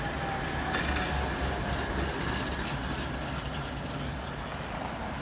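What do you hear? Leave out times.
Street traffic: a vehicle rolls past on a cobbled road.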